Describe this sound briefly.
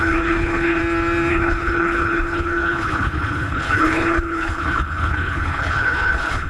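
50cc racing motorcycle engine at high revs, heard from the rider's helmet, held steady, dipping and climbing back a couple of times.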